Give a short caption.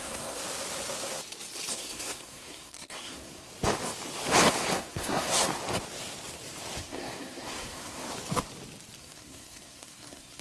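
Firemaple Star X1 gas canister stove burning, a steady hiss with a faint hum while it heats food.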